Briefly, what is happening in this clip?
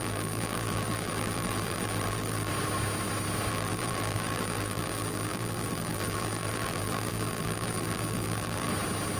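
Steady cabin drone of a Piper Cherokee's single piston engine and propeller in level flight, unchanging in pitch and loudness.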